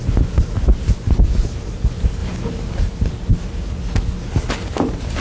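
Irregular short taps and knocks of writing on a lecture board, two or three a second at first and sparser later, over a steady low room hum.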